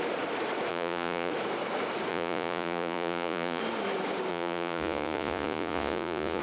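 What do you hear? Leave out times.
Rushing water of a waterfall, a loud, steady roar of noise.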